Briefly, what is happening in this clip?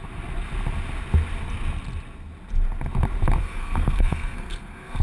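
Giant Glory downhill mountain bike descending a gravel trail at speed.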